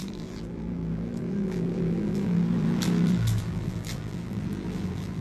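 A motor vehicle's engine running, growing louder with its pitch shifting to a peak about two and a half seconds in, then settling to a lower hum. A few light clicks of plastic being handled sound over it.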